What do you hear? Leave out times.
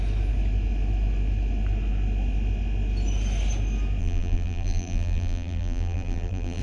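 Steady low rumbling hum.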